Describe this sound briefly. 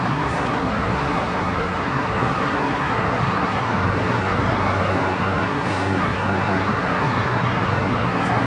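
Steady road-traffic noise with a low engine hum.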